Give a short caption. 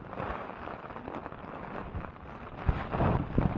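Storm wind and rain beating on a camping tent, the fabric flapping and rattling, with heavy wind buffeting on the microphone.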